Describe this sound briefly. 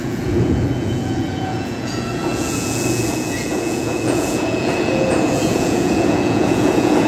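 R142 subway train pulling out of the station and accelerating past: a whine from its electric motors as it starts off.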